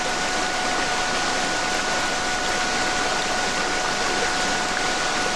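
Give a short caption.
Waterfall sound, a steady, unbroken rush, with a continuous pure tone and its octave held beneath it: a 'DNA repair' healing frequency for headphone listening.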